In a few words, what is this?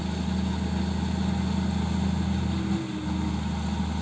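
diesel engine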